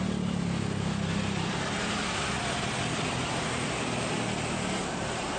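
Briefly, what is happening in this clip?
A Boeing 737-800's jet engines at low taxi power.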